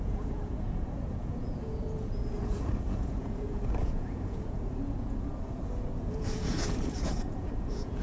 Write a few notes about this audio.
Young people are sitting on benches in a park in Yakutsk, the capital of the Sakha republic. The benches are around the Taloye lake, where there are lot of mosquitoes in the evening. The evening is hot and full of smoke. The young people are laughing, playing the guitar and talking. Talks by other visitors of the park can also be heard. These people may sound so careless if you take into account the current war situation. However, many young people over there seem to be anti-militaritstic, having to somehow live far away from Moscow and still be engaged in the political proceses.